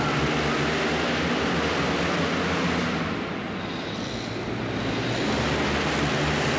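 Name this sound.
quad engines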